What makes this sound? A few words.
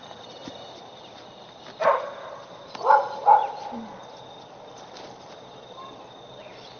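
dog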